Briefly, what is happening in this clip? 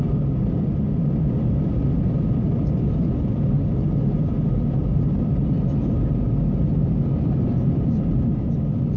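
Airbus A320 cabin noise on takeoff and initial climb: the jet engines at high thrust give a loud, steady low rumble heard from inside the cabin.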